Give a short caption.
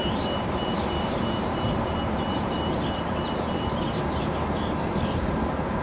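Stationary commuter passenger train standing at a platform, its equipment idling with a steady low rumble and hum.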